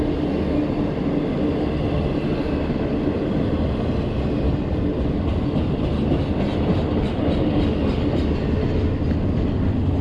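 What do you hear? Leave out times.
Double-stack intermodal container train passing close by, its steel wheels running steadily and loudly on the rails.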